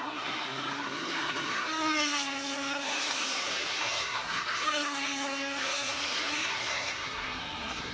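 Lamborghini Huracán GT3 race car's V10 engine working through a chicane: its note jumps sharply up in pitch twice, about two and four and a half seconds in, each time sinking slowly again.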